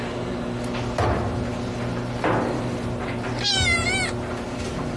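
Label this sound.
cat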